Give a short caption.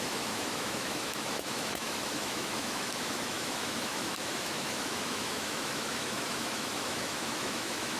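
A wood campfire crackling, with a few sharp pops.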